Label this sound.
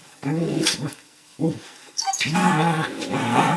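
dog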